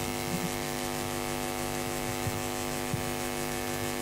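Steady electrical mains hum with a stack of even overtones, with a few faint small clicks.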